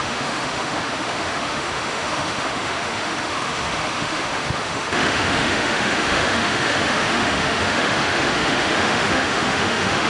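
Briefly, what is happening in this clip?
Small forest stream cascading over rocks, a steady rushing of water.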